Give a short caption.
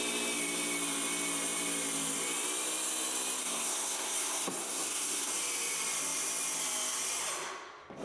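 Knocks and clatter as a DeWalt circular saw is set down and positioned on the plywood subfloor.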